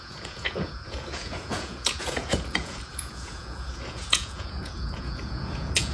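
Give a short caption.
Close-miked eating by hand: chewing with scattered sharp, wet mouth clicks, and fingers working rice on a plate, over a faint steady low hum.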